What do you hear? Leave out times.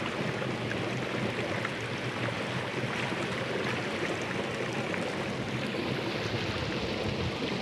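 Water rushing steadily through a narrow concrete irrigation channel.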